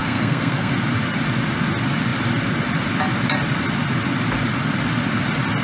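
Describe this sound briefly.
Chicken simmering in sauce in an open pot, bubbling with a steady hiss.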